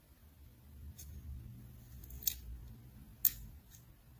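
Short, sharp plastic clicks from a disassembled Canon camera body being handled, four in the span of a few seconds, the middle two loudest.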